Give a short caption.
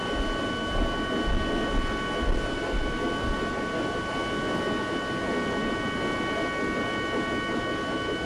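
Logo soundtrack run through the stacked pitch-shift "G Major" effect: a steady chord of several held high tones over a dense, harsh noisy wash.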